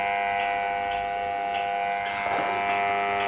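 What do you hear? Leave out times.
Philco 71B cathedral vacuum-tube radio switched on and warming up: a steady hum of several held tones that slowly grows louder.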